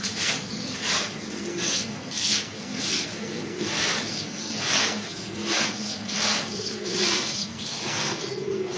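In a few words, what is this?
pigeon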